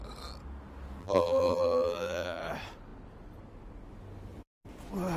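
A man making loud wordless vocal sounds close to the microphone. A short laugh is followed, about a second in, by a long drawn-out groaning sound. After a brief dropout in the audio comes a shorter one falling in pitch.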